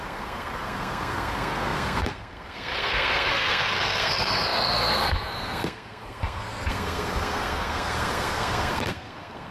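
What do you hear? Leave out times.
Aerial fireworks shells bursting: a dozen or so sharp reports heard from a distance as small pops.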